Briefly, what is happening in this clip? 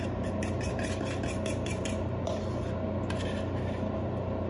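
Spaghetti being served from a frying pan into a ceramic bowl.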